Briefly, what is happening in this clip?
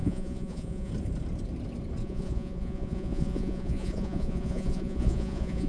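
Steady engine and road noise inside a semi-truck's cab while driving, a dense, even low drone.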